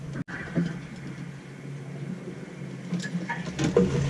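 A steady low engine-like hum, with scattered knocks and clicks over it.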